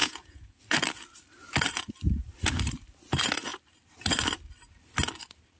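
Iron hoe chopping into soil, about seven strokes a little under a second apart, digging out bamboo shoots.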